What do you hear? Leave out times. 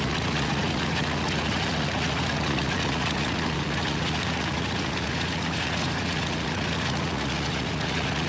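Ilyushin Il-14T's Shvetsov ASh-82T fourteen-cylinder radial piston engine running steadily on the ground with its propeller turning, during an engine run-up.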